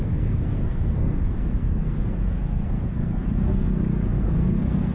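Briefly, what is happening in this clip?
Kawasaki Ninja 650's parallel-twin engine running under way in traffic, heavily overlaid by a steady loud rush of wind on the microphone.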